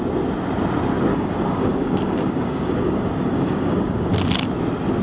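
Steady road and engine noise of a moving car, heard from inside the cabin, with a couple of brief clicks about four and a half seconds in.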